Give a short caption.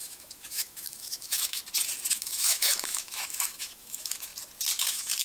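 Small metal lighter parts being handled and fitted together by hand, giving scattered light clicks and taps.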